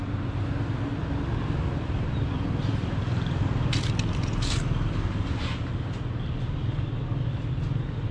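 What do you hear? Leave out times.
Urban street ambience: a steady low rumble of city noise.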